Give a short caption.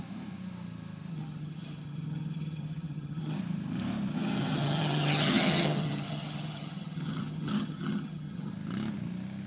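Kawasaki Brute Force 750 ATV's V-twin engine revving up and down as it is ridden through mud, its pitch rising and falling with the throttle.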